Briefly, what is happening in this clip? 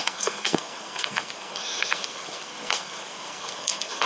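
Scattered light clicks and taps at an irregular pace: a toddler eating, picking salad out of a plastic bowl with her fingers, food and hands knocking against the bowl.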